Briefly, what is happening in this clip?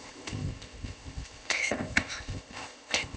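Metal cutlery clinking and scraping against a ceramic plate as noodles are scooped up and eaten, in scattered light clicks.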